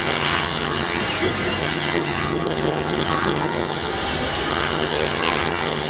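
Scattered high chirps of small birds over a steady hiss.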